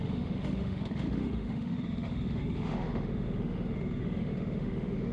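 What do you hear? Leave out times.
Briggs & Stratton LO206 single-cylinder four-stroke kart engines running at low speed and idling as the karts roll in and stop in line.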